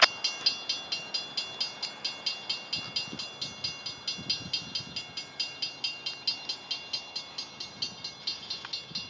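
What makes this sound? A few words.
crossing bell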